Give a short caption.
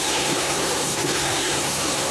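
Fullwood Merlin robotic milking machine running while it milks a cow: a steady hiss and hum from the unit.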